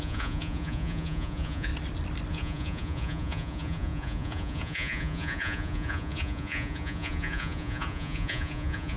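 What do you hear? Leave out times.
Two chihuahuas crunching and chewing raw chicken frame bones, with irregular sharp cracks of bone.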